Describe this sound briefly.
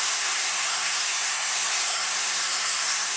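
DeWalt DWE7492 jobsite table saw running steadily while ripping plywood strips, a loud whining motor and blade.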